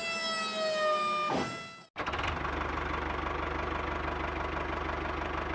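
A motor whine of the miniature tractor's tipping trailer, sliding down in pitch as the trailer lowers and stopping about one and a half seconds in. After a brief break comes a steady engine-like running sound with a fast even pulse as the toy tractor moves off.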